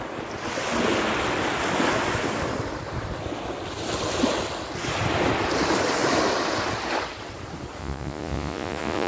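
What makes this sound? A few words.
ocean waves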